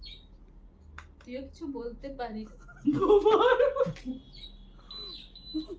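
People's voices talking, loudest about two and a half seconds in, with a faint steady high tone near the end.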